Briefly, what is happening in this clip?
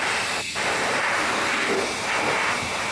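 Airbrush spraying paint.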